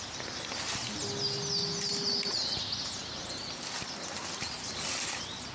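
A German shepherd stepping and sniffing through dry fallen leaves: scattered rustles and crunches of the leaf litter under its paws. A bird chirps briefly about one and a half seconds in.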